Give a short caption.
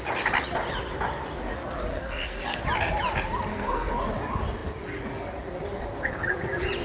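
Wild birds calling: scattered short chirps.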